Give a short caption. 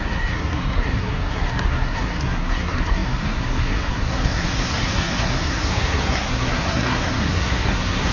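Rainy city street: a steady hiss of falling rain over a low rumble of passing traffic.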